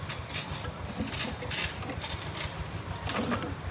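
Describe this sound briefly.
Irregular knocking and clattering of building work on wooden shuttering and bamboo props.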